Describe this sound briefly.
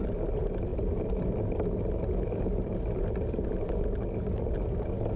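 Steady loud rumble of a cyclocross bike being ridden hard over the course, with wind buffeting the camera's microphone.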